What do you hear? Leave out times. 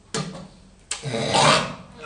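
Two tin cans rubbed and scraped against each other in a series of short rasping strokes, with a few light clicks between them.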